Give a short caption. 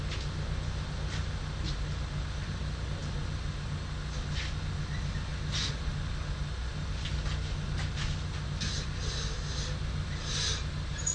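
A rope-and-pulley hardtop hoist (a gambrel and pulley hoist) lowering a car's hardtop on a sling.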